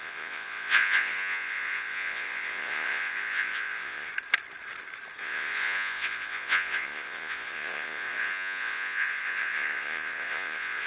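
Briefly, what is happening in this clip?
Riding noise from a bicycle on the move, heard through an action camera's microphone.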